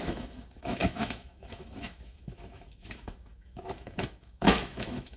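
Knife blade slicing through packing tape on a large cardboard box, with short scraping and tearing strokes of tape and cardboard. A single sharp thump a little before four and a half seconds in.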